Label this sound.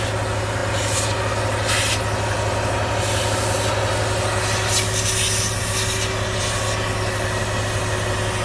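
vacuum cleaner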